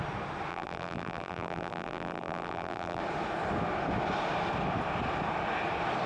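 Jet engines of an Airbus A319 running during pushback by a tow tug: a steady rushing hum that grows a little louder about four seconds in.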